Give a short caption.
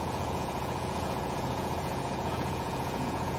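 Steady drone of running workshop machinery, an even hum with a constant tone above it that does not change.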